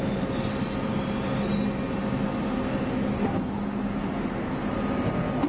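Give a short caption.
Gildemeister Twin 42 CNC twin-spindle lathe running a machining cycle, with a steady hum and coolant spraying inside the enclosure.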